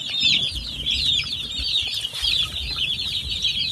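A large flock of young chicks peeping continuously, many short high-pitched calls overlapping.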